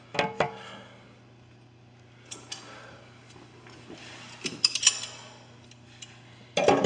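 Metal clinks and knocks of hand tools on a drinking fountain's drain fittings. Two knocks about half a second in, a quick run of sharp ringing clinks past the middle, and a louder clattering handling noise near the end, over a low steady hum.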